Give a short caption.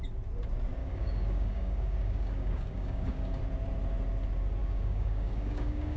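Volvo B7TL double-decker bus's six-cylinder diesel engine and drivetrain running loud under way, heard from the driver's cab.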